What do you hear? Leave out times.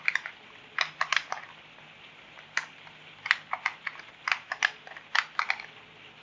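Irregular clicks and taps of a toy-grade radio-control transmitter's plastic case being handled and its halves fitted together, some in quick clusters.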